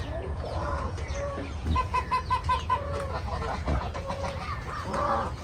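Farmyard poultry calling, mostly clucking, with a quick run of about five short notes about one and a half seconds in.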